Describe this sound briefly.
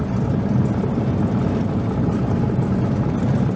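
Cessna 172's piston engine and propeller droning steadily in flight, heard inside the cabin.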